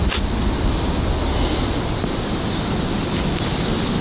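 A golf club striking a ball on a short chip shot from the rough: one sharp click about a third of a second in, over a low steady rumble.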